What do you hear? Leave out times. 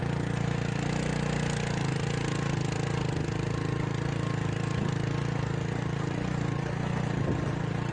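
A vehicle's engine running steadily as it travels along a rough dirt road, a constant low drone.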